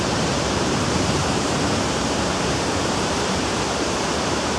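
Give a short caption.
Steady, even rushing noise of wind, with no distinct events.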